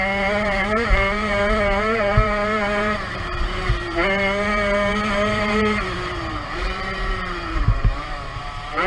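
Jawa 50 Pionýr's single-cylinder two-stroke engine racing at high revs. It is held steady, then backed off briefly about a third of the way in. It eases off with falling revs through the second half and revs sharply back up near the end.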